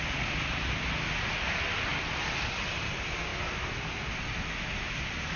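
Steady noise of road traffic on a wet road, tyres hissing on the wet pavement over a low rumble.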